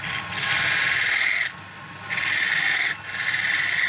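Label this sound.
wood lathe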